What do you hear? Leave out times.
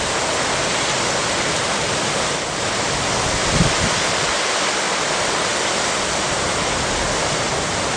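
Wind and rough sea: a steady rushing noise of wind and breaking waves, with two short, low thumps of gusts hitting the microphone, the first the loudest.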